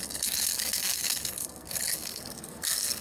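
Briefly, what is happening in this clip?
The rattle inside a hard plastic topwater lure clatters in quick, irregular clicks as a hooked bluefish shakes on it and the hooks are worked free with pliers.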